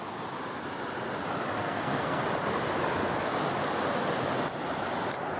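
Stream water rushing and splashing over rocks in a small cascade, a steady sound of flowing water that grows louder over the first second or so.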